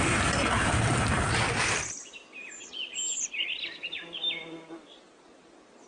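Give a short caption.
Spice paste sizzling in a kadai over a wood-fire stove as it is stirred, with a few sharp clicks.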